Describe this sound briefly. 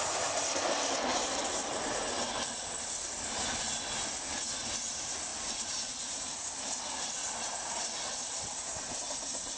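A long RegioJet passenger train hauled by an electric locomotive passing close by.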